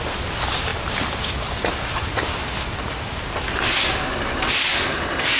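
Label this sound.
footsteps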